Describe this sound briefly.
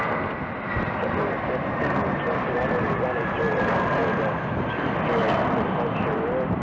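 Airbus A320-200's IAE V2500 turbofans at takeoff thrust as it climbs out: a loud, steady rumble with a whine that slowly falls in pitch.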